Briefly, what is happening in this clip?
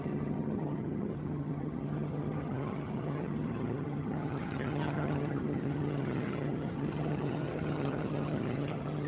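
Military helicopter flying overhead: a steady rotor and engine drone whose pitch shifts as it passes.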